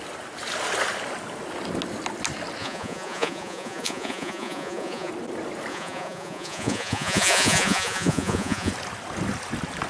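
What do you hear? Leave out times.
Choppy river water splashing and rushing along a sailboat's hull, with wind buffeting the microphone, swelling louder a few times.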